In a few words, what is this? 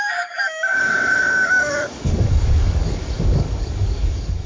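rooster, thunderstorm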